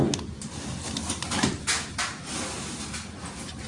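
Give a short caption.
Scattered wooden knocks, bumps and scrapes of a person climbing a wooden ladder up into a roof space and moving on the ceiling boards.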